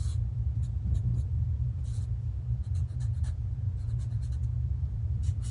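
Black marker drawing on paper: a string of short, faint, scratchy strokes as lines are traced, over a steady low hum.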